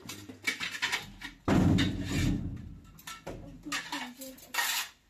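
Metal-framed door banging: one loud thud about one and a half seconds in, with a low rumble fading over about a second. Children's voices and light clinks come before and after it.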